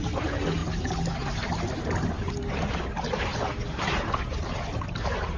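Floodwater trickling and lapping, with scattered small splashes over a steady low rumble.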